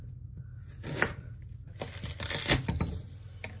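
A garlic bulb being broken into cloves and peeled on a plastic cutting board: papery skins crackling and tearing, with a few sharp knocks on the board.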